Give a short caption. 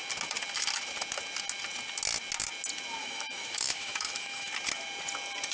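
Irregular clatter and knocks of metal tools and car body parts being lifted out of a car's boot and set about the rear of the car, over a faint steady whine.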